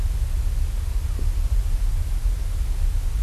Marloes and St. Brides, UK - european storm petrel ...
Skokholm Island Bird Observatory ... storm petrel quiet calls and purrings ... lots of space between the calls ... lavalier mics clipped to sandwich on top of bag ... calm sunny evening ...
16 May, 23:00